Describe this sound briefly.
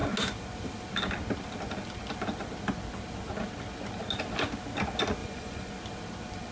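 Clicks and knocks of a polyurethane blank being handled and clamped in the mill-drill's steel vise.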